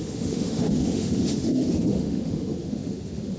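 Low rumbling thunder over steady rain, the storm ambience of a film soundtrack, swelling slightly a couple of times.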